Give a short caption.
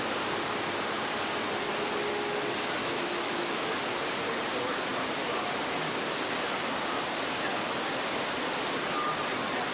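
Steady, even hiss of background noise.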